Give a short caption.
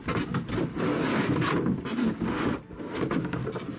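Cardboard box being shifted and rummaged through, with continuous rubbing and scraping of cardboard and packed plastic toy-kitchen parts and many light knocks.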